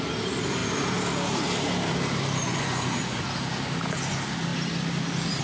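Steady low hum of a distant engine over outdoor ambience, with a single faint click about three and a half seconds in.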